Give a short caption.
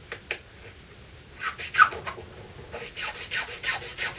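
Small hand file rasping on the red plastic switch slider of a Bosch multi-tool in quick, even back-and-forth strokes.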